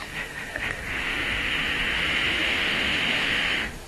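Long draw on an Aspire Atlantis sub-ohm tank fired at 30 watts: a few light crackles from the coil, then about three seconds of steady hiss as air and vapor are pulled through the tank, which cuts off sharply near the end.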